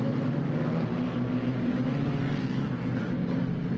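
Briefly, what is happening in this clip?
Several Fiat race-car engines running hard together as a pack races on dirt, a dense, steady mix of engine notes.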